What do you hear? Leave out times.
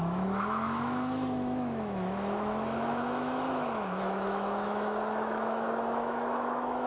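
Audi RS3's turbocharged 2.5-litre five-cylinder engine accelerating hard as the car drives away.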